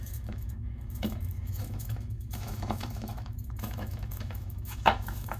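A deck of tarot cards being shuffled and handled, with metal bangles on the wrist clinking against each other and the cards, over a steady low hum. A sharper tap comes about five seconds in.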